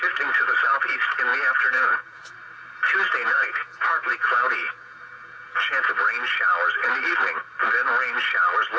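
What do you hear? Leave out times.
Speech from a weather radio's loudspeaker: a National Weather Service broadcast voice talking in phrases with short pauses, thin and narrow-band.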